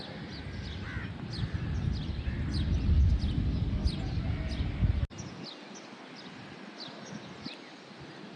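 A bird repeats a short, falling high chirp about twice a second, with a harsh caw right at the start. A low rumble swells through the first half and cuts off abruptly about five seconds in.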